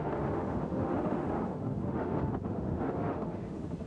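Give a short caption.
Wind buffeting the microphone in strong, irregular gusts over the steady wash of surf breaking on a beach.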